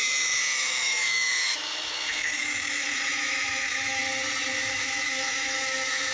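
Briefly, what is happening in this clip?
Cordless Denzel angle grinder with an abrasive cut-off disc, cutting through steel pipe with a loud, steady whine.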